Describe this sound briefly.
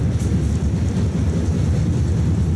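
Tatra T3 tram running, heard from inside the passenger cabin: a steady low rumble of wheels and running gear.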